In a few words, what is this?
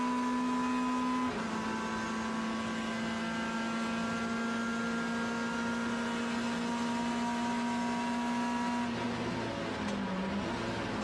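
race car engine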